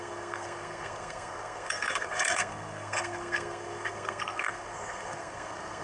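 Light metallic clinks and taps as a brass Trangia spirit burner and its thin metal windscreen and plate are handled and fitted together: a quick cluster of clinks about one and a half seconds in, a few softer taps after, and one sharp clink near the end.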